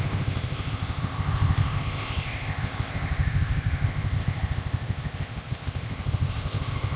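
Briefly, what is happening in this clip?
CFMOTO 625 ATV's single-cylinder four-stroke engine idling steadily, an even low pulsing that holds the same pitch and level throughout.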